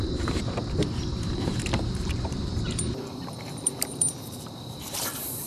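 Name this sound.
handling noise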